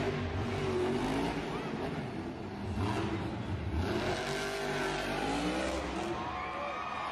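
Monster truck engines revving hard, the low engine note rising and falling.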